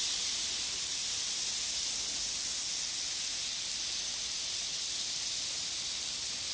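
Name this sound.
rain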